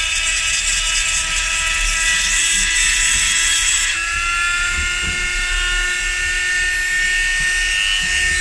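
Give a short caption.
Mac Allister MSRT 130 130-watt rotary tool running at raised speed through its flexible shaft, giving a steady high whine.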